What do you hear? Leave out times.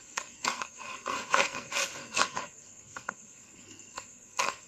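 Kitchen knife slicing through a peeled raw banana onto a chopping board: short scraping strokes, with the blade tapping the board, in several bursts separated by pauses.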